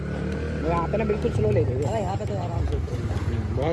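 Motorcycle engine running steadily as the bike rides along at low speed, with a man talking over it.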